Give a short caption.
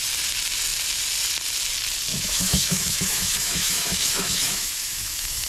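A yellowfin tuna steak sizzling as it sears in sesame oil in a hot skillet.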